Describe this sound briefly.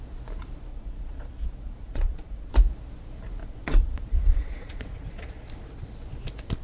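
Stiff baseball trading cards being flipped through by hand, each one slid off the stack with a sharp click or flick, at an uneven pace. A few dull knocks come in among the clicks.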